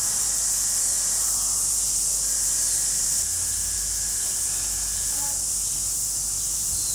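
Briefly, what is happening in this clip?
Steady high-pitched hiss with no speech, and a faint thin tone that comes and goes beneath it.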